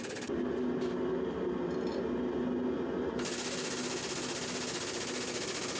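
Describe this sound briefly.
Hydraulic forging press running as it squeezes a hot billet: a steady hiss with a hum underneath.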